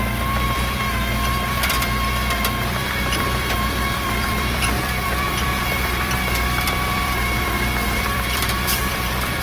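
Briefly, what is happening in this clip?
Small crawler bulldozer's diesel engine running steadily, a dense low drone with thinner whining tones above it that drift slowly in pitch.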